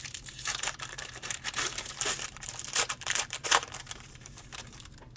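Foil wrapper of a 2022-23 Donruss basketball hobby pack being torn open and crumpled by hand: dense crinkling and crackling, loudest around three seconds in, then tapering off to a few small clicks near the end.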